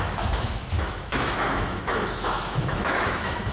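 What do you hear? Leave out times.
Table tennis balls clicking off paddles and tables in rallies, with gaps between points. A few short high squeaks come in now and then.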